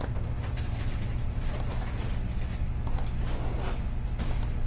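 Scattered clicks of a computer mouse being pressed, a few at a time, over a steady low electrical hum.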